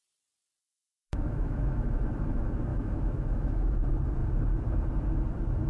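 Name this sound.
car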